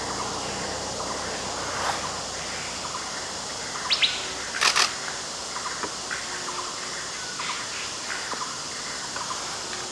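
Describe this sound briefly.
Forest birds chirping and calling over a steady high insect drone. Two pairs of sharp, very high notes stand out, and a couple of short held notes sit lower down.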